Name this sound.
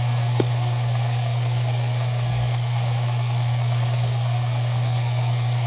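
hard drive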